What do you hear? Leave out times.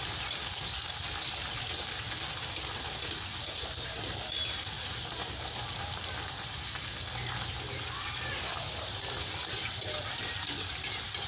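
Nimki dough pieces deep-frying in hot oil in a steel wok.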